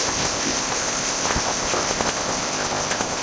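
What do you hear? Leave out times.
Steady rain falling on a flooded street.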